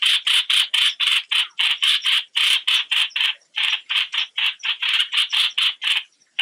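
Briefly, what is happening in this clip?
Bulbul distress calls used as a trapping lure.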